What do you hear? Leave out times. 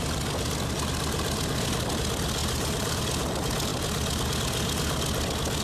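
B-25 Mitchell bomber's Wright R-2600 radial engines running steadily at warm-up idle, a deep, even propeller-driven drone.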